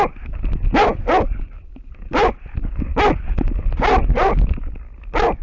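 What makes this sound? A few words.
dog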